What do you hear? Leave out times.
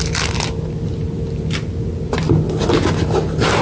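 Plastic packaging crinkling in the hands, in two bouts.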